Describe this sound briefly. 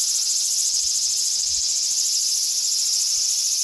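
Male cicadas singing.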